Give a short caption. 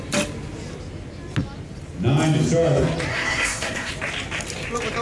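Recurve bow shot: a sharp snap as the string is released.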